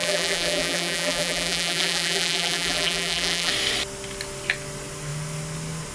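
Minced beef, mushrooms and chopped vegetables sizzling as they stir-fry in a frying pan. The sizzle cuts off suddenly about four seconds in, and a few light clicks follow.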